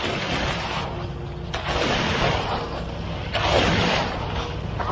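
Wet concrete being dragged and spread with a concrete rake, a rough swishing scrape several times, about a second each. Under it runs the steady low hum of a concrete mixer truck's engine.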